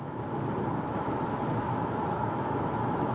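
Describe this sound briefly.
Steady road and engine noise heard inside a car cruising on a highway, with a faint steady hum above it.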